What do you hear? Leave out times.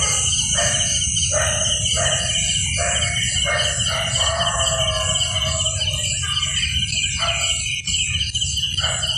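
Dawn chorus of many birds calling and chirping, short repeated calls over one another, above a steady high-pitched insect chorus.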